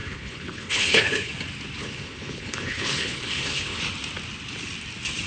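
Wood fire in a campfire pit crackling with many small pops over a steady hiss, with one louder pop about half a second in.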